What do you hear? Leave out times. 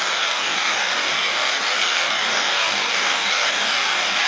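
Heavy rain falling on a sheet-metal roof, a dense steady hiss.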